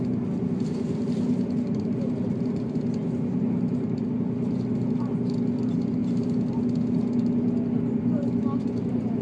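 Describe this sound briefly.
Diesel railcar in motion heard from inside the passenger cabin.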